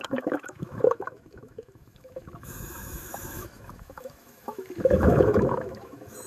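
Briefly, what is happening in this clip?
Underwater scuba breathing through a regulator: short hisses of inhaled air and bursts of exhaled bubbles rushing out.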